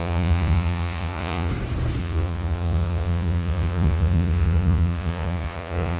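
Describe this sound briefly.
Wind buffeting the microphone over a large electric RC boat, running on 12S batteries, out on the water.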